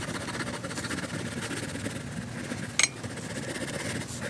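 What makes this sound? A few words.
pencil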